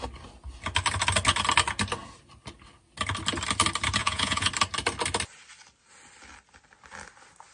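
Typing on a computer keyboard: two runs of rapid key clicks, each a couple of seconds long with a short pause between, followed by a few faint scattered taps.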